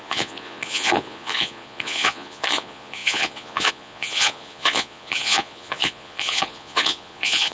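Yu-Gi-Oh trading cards being slid one at a time off a small stack in the hand: faint, quick card-on-card flicks, about two a second.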